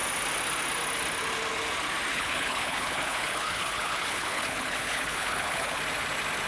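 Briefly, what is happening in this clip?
Diesel engines of a procession of large modern farm tractors, a New Holland T7 and Massey Ferguson models, running at low revs as they drive slowly past one after another. The rumble is steady and loud throughout.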